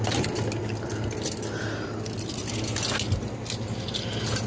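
A bunch of keys jangling as it is handled: irregular light clicks and jingles.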